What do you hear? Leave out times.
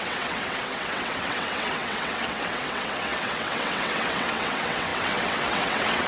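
Heavy rain falling: a steady, even hiss that fills the sound.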